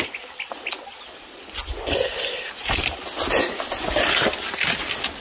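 Footsteps and scuffs of someone scrambling over rock and loose stony ground, with irregular knocks and scrapes; the loudest is a sharp knock about two and a half seconds in.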